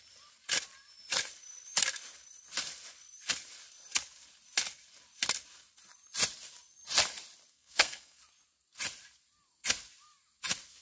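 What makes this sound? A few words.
chopping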